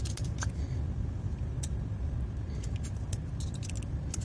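Light metallic clicks and taps as the steel double-ended bits and hex nut-driver shafts of a Klein 11-in-1 screwdriver are pulled apart and handled, scattered irregularly over a steady low rumble.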